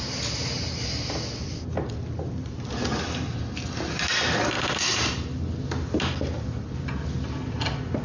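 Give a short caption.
A door being opened.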